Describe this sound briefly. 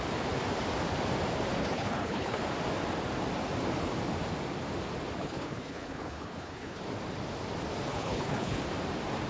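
Sea waves breaking and washing over a shore of rounded stones.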